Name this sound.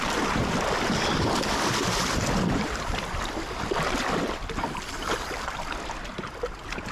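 water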